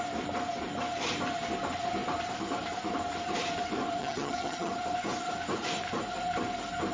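Workshop machinery running steadily, with a constant mid-pitched whine over a fast mechanical clatter and a sharp click three times, about every two and a half seconds.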